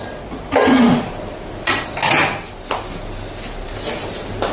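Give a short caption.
Kitchen pots and metal utensils clattering and clinking.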